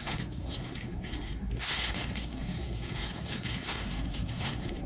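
A trading-card pack wrapper being torn open and crinkled by hand, with a sharp rip about two seconds in and another near the end.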